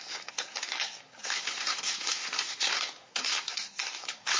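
Paper banknotes rustling and flicking as they are counted by hand: a run of short crisp paper sounds, busiest in the middle, with one sharp flick near the end.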